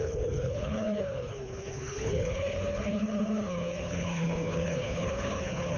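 Brushless motors and propellers of a 5-inch FPV quadcopter (iFlight Xing 2207 1800KV motors) whining in flight, heard through the onboard GoPro. The pitch dips as the throttle eases about a second in, then climbs back and holds steady.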